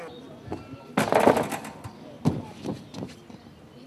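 A man's voice talking, with a loud sudden noise a little over a second in and then a few sharp knocks.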